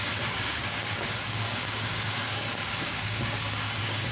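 Beef chunks with tomato and onion sizzling in a nonstick wok while a wooden spatula stirs them, with soft scrapes of the spatula on the pan. A steady low hum runs underneath.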